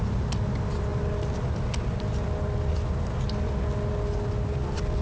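Steady low rumble with a faint, steady two-note hum, broken by a few light clicks of a hand handling the phone and brushing the plant leaves close to the microphone.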